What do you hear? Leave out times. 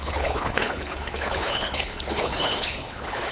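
River water sloshing and splashing as a person wades and swims through a pool.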